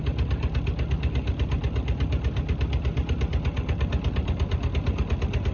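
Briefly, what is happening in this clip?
A boat engine running steadily.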